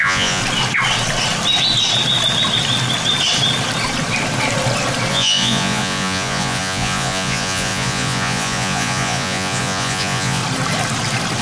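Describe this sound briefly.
Steady trickle of running water, with birds chirping over it.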